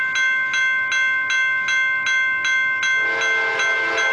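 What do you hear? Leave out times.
Diesel locomotive horn blowing the grade-crossing pattern: two long blasts, a short one.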